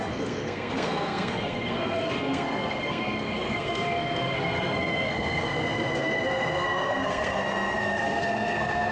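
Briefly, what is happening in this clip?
An electric commuter train pulling away and gathering speed, its traction motors giving off an inverter whine of several tones that slide in pitch, one falling and one rising.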